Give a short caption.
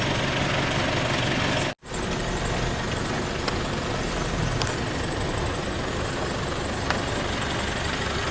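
A vehicle engine idling steadily.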